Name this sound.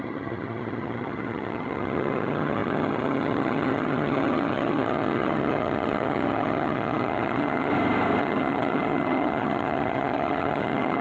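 ATV engine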